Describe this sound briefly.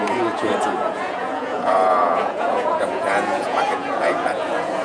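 Speech: a man talking, with the chatter of many voices behind him.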